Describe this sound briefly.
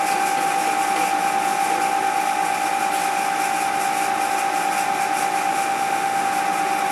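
Milling machine spindle running with a steady high whine as a small twist drill drills a hole in a metal part held in the vise.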